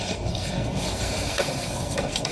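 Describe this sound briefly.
Cloth towel rubbing and wiping over a motorcycle's front brake caliper, with scattered small clicks and taps as the hand works around the caliper.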